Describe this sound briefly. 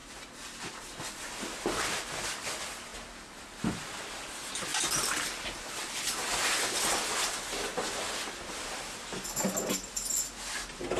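Footsteps, clothing rustle and scuffing as someone puts on shoes, lifts a bag and goes out the front door.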